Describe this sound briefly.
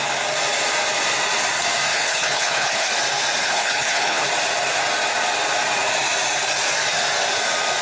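Handheld hair dryer blowing steadily, drying Got2b Glued spray on the lace edge of a wig to set it.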